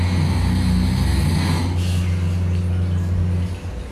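A small electric motor hums steadily at a low pitch and cuts off a little before the end. A hiss sounds over the first two seconds, and a brief one follows.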